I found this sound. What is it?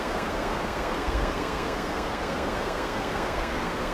Soundscapes > Urban
Subject : Recording the Church bell of Esperaza form the bins area. Sennheiser MKE600 with stock windcover P48, no filter. Weather : Clear sky, little wind. Processing : Trimmed in Audacity.